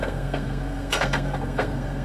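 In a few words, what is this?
drop hammer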